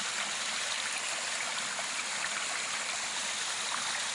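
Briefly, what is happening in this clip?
Water rushing steadily over a small waterfall, a continuous hiss.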